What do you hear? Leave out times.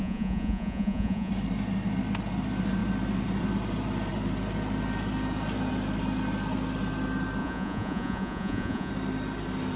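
Compact tractor engine running steadily while the front-loader grapple scoops up piled debris.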